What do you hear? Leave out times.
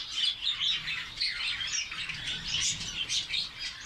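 Flock of zebra finches calling.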